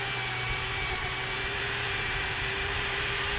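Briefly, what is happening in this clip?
Cordless rotary polisher running steadily at a constant pitch while buffing stains out of window glass.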